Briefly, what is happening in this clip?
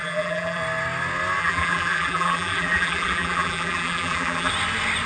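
2002 Arctic Cat ZR 800 snowmobile's two-stroke twin engine running under way.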